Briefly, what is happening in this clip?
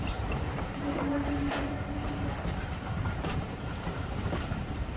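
Passenger coaches rolling past at close range.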